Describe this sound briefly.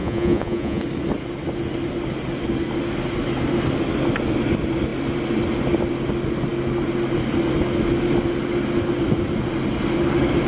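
Boeing 787 Dreamliner's General Electric GEnx turbofans running at taxi idle as the jet rolls past: a steady jet whine and rumble, with two sustained tones.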